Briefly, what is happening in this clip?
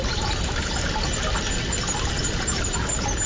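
Wood fire burning in a Solo Stove Campfire wood-gas stove, crackling steadily with many small scattered pops.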